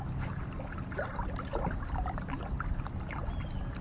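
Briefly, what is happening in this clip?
Small lake waves lapping and splashing against shoreline rocks, many little irregular splashes over a low rumble.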